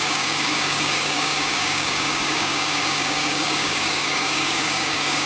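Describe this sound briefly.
Band sawmill running steadily with a dense, even machine noise.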